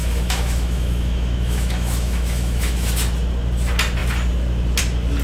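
A sheet of printer paper rustling as it is handled, in a few short swishes, over a steady low hum.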